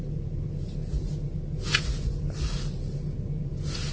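Soft breaths through the nose, a faint hiss every second or two, over a low steady hum inside a car cabin.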